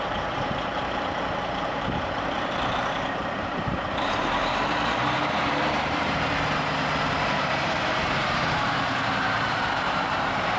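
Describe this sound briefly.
Kenworth T800 semi tractor's diesel engine idling steadily.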